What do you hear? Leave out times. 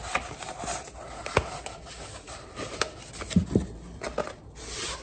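Paper and packaging being handled close by.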